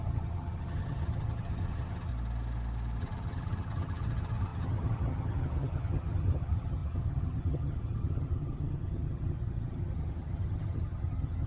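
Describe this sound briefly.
Heavy diesel machinery running.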